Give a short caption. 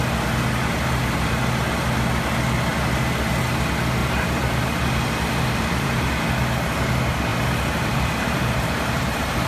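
Fire engine's engine running steadily with a low hum.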